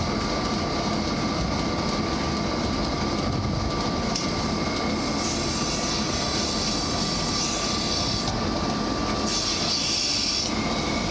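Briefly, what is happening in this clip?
Milking machine vacuum system running steadily: a loud mechanical drone with a constant high whine.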